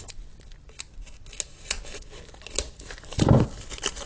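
Scissors snipping through the tape on a folded paper note, with paper crinkling and tearing as it is handled, and one louder thump about three and a half seconds in.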